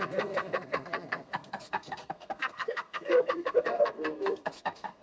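A man laughing hard: a fast, unbroken string of short ha-sounds that grows quieter toward the end.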